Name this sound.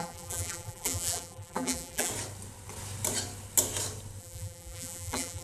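spatula stirring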